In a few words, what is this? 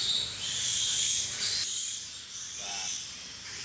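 animal calls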